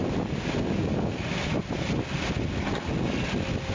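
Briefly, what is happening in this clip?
Kobelco SK200 hydraulic excavator's diesel engine working under load.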